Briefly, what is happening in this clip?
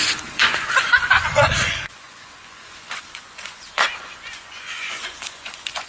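Unaccompanied outdoor camera sound of a person running and jumping on asphalt.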